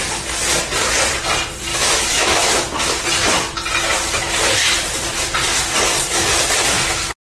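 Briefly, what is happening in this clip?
Hands being washed under a running tap: a steady rush of water with irregular splashes.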